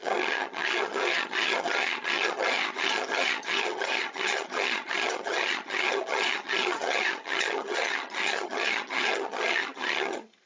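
A fret-end file set in a white block rasping back and forth along the fingerboard edge of a Cat's Eye CE-2000 guitar, trimming the fret ends flush. Even strokes, roughly two and a half a second, that stop abruptly near the end.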